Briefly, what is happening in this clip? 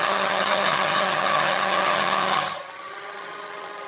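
Claas Jaguar 840 self-propelled forage harvester chopping grass, its engine and chopping cylinder giving a steady whine of several tones, with a tractor running alongside.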